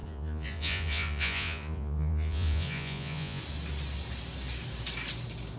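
Aerosol spray varnish can hissing off-mic, giving a second coat: a few short bursts, then a longer spray of about three seconds. A sharp thump right at the end is the loudest sound.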